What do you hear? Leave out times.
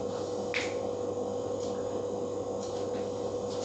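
A whiteboard being wiped with a duster.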